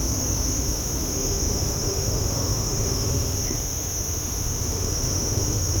Soundscapes > Nature
AMBSwmp-Summer early morning marshland, Oyster Bay, crickets, birds, 6AM QCF Gulf Shores Alabama Zoom H2n Surround Binaural Mixdown
Dawn in Marsh leading to Oyster Bay, Alabama, summer, birds, insects, crickets, morning.
birds, field-recording, morning, summer, nature, crickets, marshland